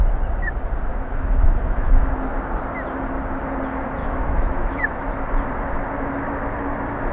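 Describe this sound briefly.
Wind rushing and buffeting over an outdoor nest-camera microphone.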